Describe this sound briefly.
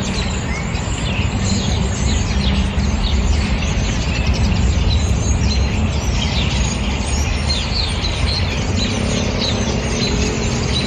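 Many birds chirping and calling at once, a dense run of short, overlapping calls, over a steady low background rumble.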